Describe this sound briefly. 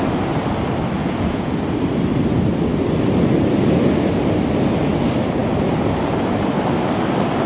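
Rough surf breaking and washing up a stony cobble beach, a continuous wash that swells and eases as each set of waves comes in. Wind buffets the microphone underneath.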